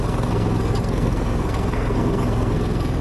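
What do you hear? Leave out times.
A small motorboat's engine running loud and steady at speed, with water rushing along the hull.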